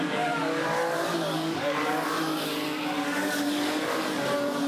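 A pack of production sedan race cars running on a dirt oval, several engines sounding at once as the cars pass, their pitches rising and falling against each other.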